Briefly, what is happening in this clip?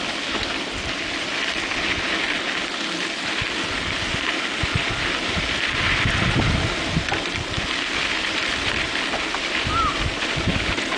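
Riding a mountain bike along a dirt and gravel road: a steady rush of wind and tyre noise, with frequent low bumps and knocks as the bike jolts over the rough surface.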